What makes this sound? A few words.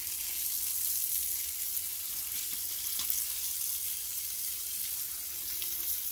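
running water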